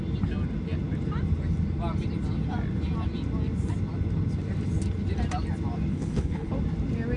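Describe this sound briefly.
Cabin noise of a WestJet Boeing 737 taxiing.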